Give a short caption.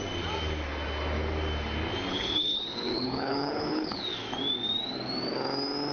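Loaded diesel semi truck accelerating hard in a drag race.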